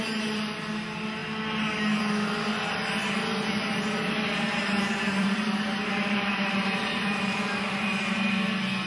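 Several racing karts' small two-stroke engines buzzing together at high revs as the pack races by, a dense, steady drone with a slight dip about half a second in.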